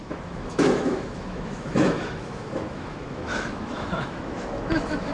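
Two sharp knocks about a second apart, then softer scattered knocks and faint voices over steady outdoor street background.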